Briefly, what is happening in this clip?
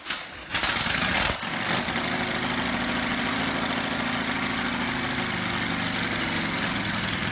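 1981 Harley-Davidson FLHS Shovelhead V-twin kick-started: a couple of knocks from the kick.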